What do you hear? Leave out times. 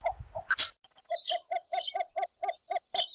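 Cinnamon bittern calling.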